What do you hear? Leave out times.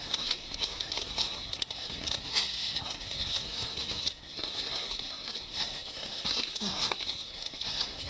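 Downhill mountain bike descending a rough, stony dirt trail: constant wind rush on the microphone with continual clatter and rattling of tyres and frame over stones and bumps.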